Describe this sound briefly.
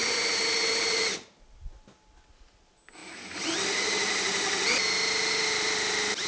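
Hand-held electric drill boring into an Ironbark hardwood stool leg through a scrap-wood drill guide, in two runs.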